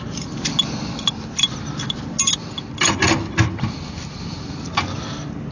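Scattered metallic clicks and clinks of a pipe wrench being set on a gas valve and turned to thread it onto the gas pipe, with a cluster of louder knocks about two and a half seconds in.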